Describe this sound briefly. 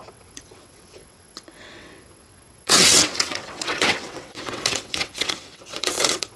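A sheet of paper handled close to the microphone, crinkling and rustling in a quick run of crackles.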